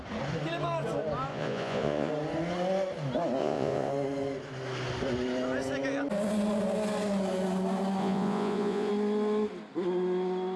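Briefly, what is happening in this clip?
Dallara F301 Formula 3 car's engine at full throttle, repeatedly climbing in pitch and dropping back as it shifts up through the gears.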